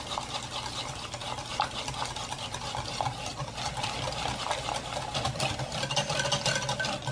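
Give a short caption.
Wire balloon whisk beating eggs into cream cheese in a glass bowl.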